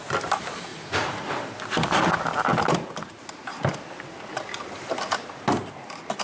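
Handling noise from a handheld video camera being picked up and moved: scattered knocks, clicks and rustles, busiest about two and a half seconds in, with a sharp knock about five and a half seconds in.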